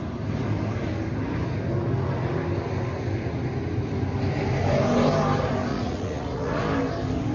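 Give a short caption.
Dirt-track race cars' engines running hard around the oval.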